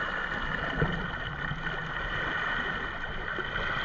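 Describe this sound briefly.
Sea water sloshing and splashing around legs wading through shallow, rocky water.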